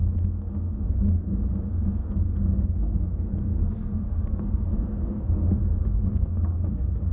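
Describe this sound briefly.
Steady low rumble of wind and road noise on a camera riding with a bicycle at racing speed.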